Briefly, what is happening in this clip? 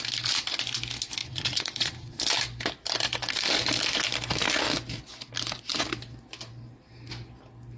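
Cellophane wrapper of a Panini Mosaic football card pack being torn open and crinkled.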